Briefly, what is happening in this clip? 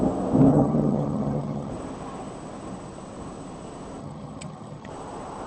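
A thunderclap from a nearby lightning strike: a low rumble builds.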